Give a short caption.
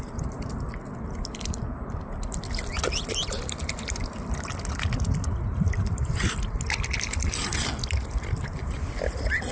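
Mute swans and cygnets feeding with their bills underwater in the shallows: irregular splashing, sloshing and clicking of water and bills, over a steady low rumble.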